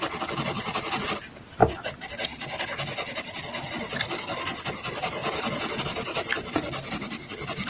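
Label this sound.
pencil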